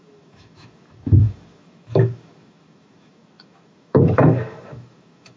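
Wooden knocks from a strip of wood and the plywood cabinet being handled and set down. Two single knocks about a second apart, then a louder double knock about four seconds in, with light clicks between.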